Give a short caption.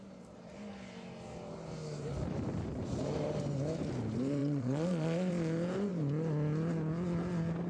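Several rally cars in turn, driven hard on a gravel stage: engines rev up and drop back through the gears as each car approaches and passes.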